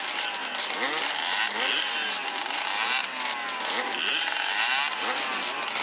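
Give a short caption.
Several vintage motocross motorcycles revving their engines together at a race starting gate, many overlapping rising and falling engine notes.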